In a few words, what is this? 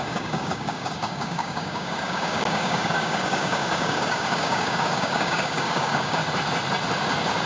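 freight train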